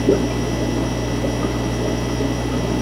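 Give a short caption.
Aquarium filter running: a steady low hum with water trickling and bubbling over it, and small scattered ticks.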